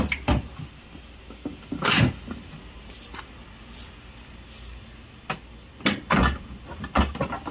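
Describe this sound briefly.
Hard plastic clicking, knocking and scraping as the front panel of a Winix Bbosong 17L dehumidifier is opened, the water tank's handle is flipped up and the tank is slid out. The sounds come in uneven single knocks and short clattering runs.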